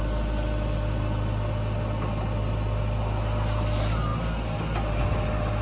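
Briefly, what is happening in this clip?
Heavy diesel engines of JCB 3DX backhoe loaders and a tipper truck running steadily, with a few sharp knocks.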